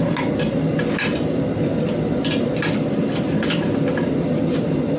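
A handful of sharp metallic clinks as steel tongs and the cooled forged piece knock against the jaws of a vise, the loudest about a second in, over a steady low hum.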